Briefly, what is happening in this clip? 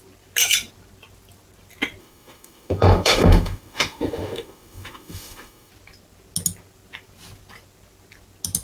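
Sparse, quiet clicks from someone working a computer.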